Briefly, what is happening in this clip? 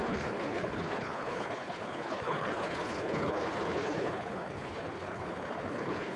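Sea waves washing against the rocks at the foot of a cliff.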